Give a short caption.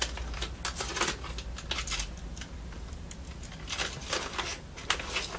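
Clear plastic sheet crinkling and crackling as it is handled and peeled away from paper wet with PVA glue, in irregular bursts with quieter stretches between.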